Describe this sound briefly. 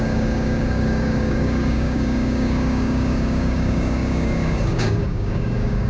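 Race car engine heard from inside the cockpit.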